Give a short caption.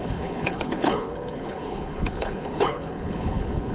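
Road bike rolling on asphalt, with steady wind and tyre noise on the rider's action camera.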